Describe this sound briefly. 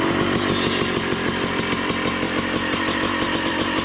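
Honda CR250R's freshly rebuilt 250 cc two-stroke single-cylinder engine running, with a rapid popping exhaust beat.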